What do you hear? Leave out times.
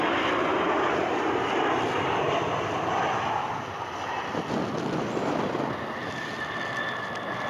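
Engine noise from a Boeing 737-800 with CFM56-7B jet engines as it lands and rolls out along the runway.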